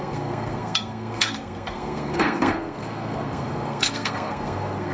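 A metal dustpan being knocked and tipped against a steel bin, giving about five sharp metallic clinks and knocks, with a short rattle of debris a little past the middle.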